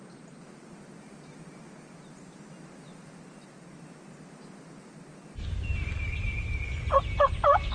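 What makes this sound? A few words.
turkey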